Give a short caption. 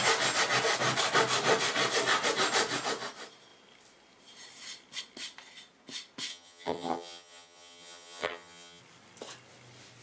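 Japanese hand saw cutting across a 14 mm cedar board.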